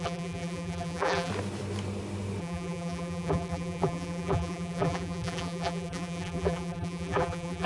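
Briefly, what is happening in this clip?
Plastic covering film crinkling and clicking softly as it is laid and pressed down by hand on a model plane wing.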